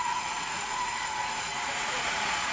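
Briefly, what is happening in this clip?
Vertical band sawmill cutting lengthwise through a large log: a steady high whine over a hiss from the running blade.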